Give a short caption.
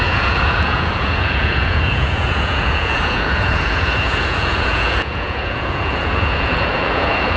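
Aircraft turbine engines running on a runway: a steady high whine over a low rumble.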